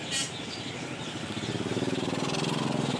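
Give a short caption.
Caged birds chirping in an outdoor bird market.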